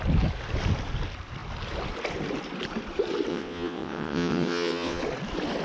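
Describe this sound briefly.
Choppy lake waves lapping and washing against a rocky granite shoreline.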